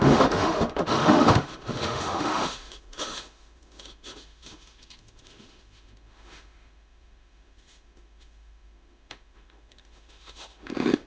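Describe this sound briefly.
Metal spoon scraping and gouging thick frost off a freezer wall, crunchy scrapes in irregular strokes.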